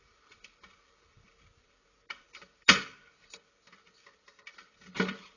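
A uPVC casement window being forced with a hand pry tool: small clicks and scrapes of metal on the frame, a sharp crack about two and a half seconds in as the sash gives, and a duller bang about two seconds later.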